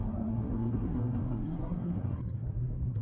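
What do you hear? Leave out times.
Abarth 500 Esseesse's turbocharged 1.4-litre four-cylinder engine, running on its reconditioned cylinder head, and road noise heard from inside the cabin while driving. It is a strong low rumble with engine tones gliding up and down.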